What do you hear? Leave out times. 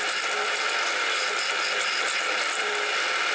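Drill press running steadily as its twist bit cuts a hole in an aluminium housing plate.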